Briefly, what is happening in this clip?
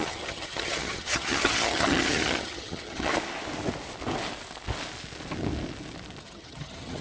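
Sponge soaked with laundry detergent being squeezed and kneaded in a basin of soapy water: wet squelching, sloshing and the crackle of foam.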